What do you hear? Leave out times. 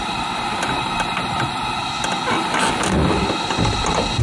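Boat motor running steadily at trolling speed.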